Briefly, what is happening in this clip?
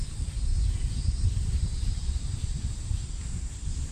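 Outdoor street ambience: a steady low rumble.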